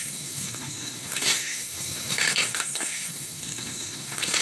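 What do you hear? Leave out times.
Marble run machine running.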